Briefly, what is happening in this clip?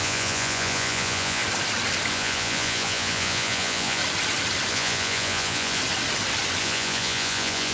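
Water from a small waterfall running and splashing down a rock face, a steady rushing hiss that holds evenly throughout.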